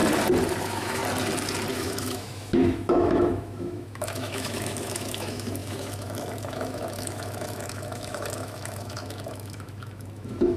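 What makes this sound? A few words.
water pouring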